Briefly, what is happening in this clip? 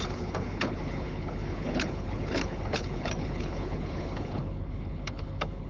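John Deere cotton picker's diesel engine idling steadily, with scattered sharp clicks and metallic knocks from hands working in the picker's sheet-metal row unit.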